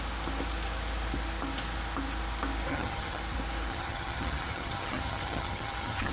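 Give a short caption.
Kitchen knife slicing sundae (Korean blood sausage) on a wooden cutting board, the blade knocking on the board now and then.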